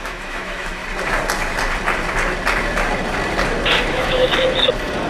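A crowd applauding, a dense patter of many hands clapping, with a faint voice briefly heard near the end.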